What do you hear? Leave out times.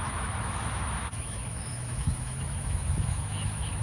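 Outdoor ambience: a low rumble of wind on the microphone.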